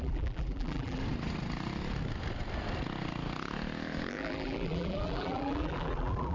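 Dirt bike engine revving up, its pitch climbing in a few steps during the second half and holding high near the end, over a steady rush of road and wind noise.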